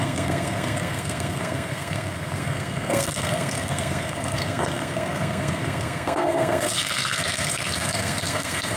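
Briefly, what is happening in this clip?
Cubed raw potatoes frying in hot mustard oil in a steel kadai: a steady sizzle. Several louder bursts of crackling come as more potato pieces are dropped into the oil.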